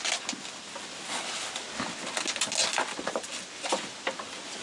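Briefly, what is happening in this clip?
Handling noise from a rifle with a night-vision sight being turned over in the hands: light clicks, knocks and clothing rustle.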